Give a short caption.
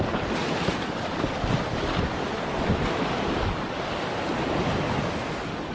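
Rushing whitewater of river rapids, a loud steady wash of water, with wind buffeting the microphone.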